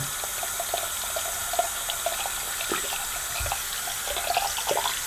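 Bathroom sink faucet running, the stream splashing over hands that work a soggy wad of shredded cardboard toilet-paper tube under it.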